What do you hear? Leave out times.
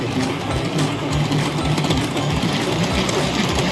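Hand-powered Tupperware whisk container beating egg whites: a steady, rhythmic mechanical whirring of the turning beaters as the whites are whipped to a foam.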